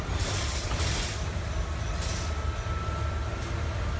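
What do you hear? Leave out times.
Cabin sound of a 2006 Blue Bird Ultra LF CNG transit bus under way: its rear-mounted Cummins Westport B Gas Plus natural-gas engine and Allison transmission run with a deep, steady rumble that grows louder as the bus picks up speed.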